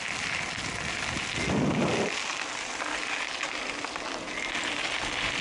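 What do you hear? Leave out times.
Bicycle rolling along a dirt road: a steady hiss of tyres on grit and wind rushing over the microphone.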